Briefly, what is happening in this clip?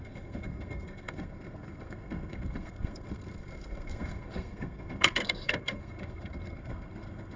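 Spinning fishing reel being wound, a mechanical whir of its gears, with a few sharp knocks over a steady low background noise.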